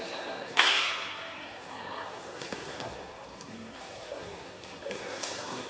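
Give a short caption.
Background chatter of voices echoing in a large sports hall.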